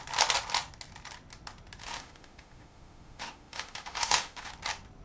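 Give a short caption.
Type C DIY 3x3 speedcube being turned fast by hand: rapid clicking and clacking of plastic layers turning, in quick flurries separated by short pauses.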